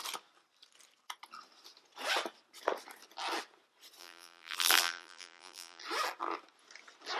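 Plastic packaging crinkling in a series of short bursts as hands unwrap and handle the light panel's mounts.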